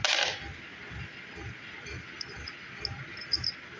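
A short rattling scrape just after the start, then a few light metallic clinks of small steel bolts being handled on a workbench, over a low pulsing hum about twice a second.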